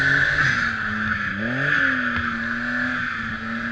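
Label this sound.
snowmobile engine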